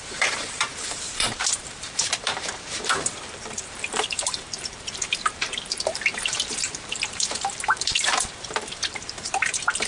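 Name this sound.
dripping water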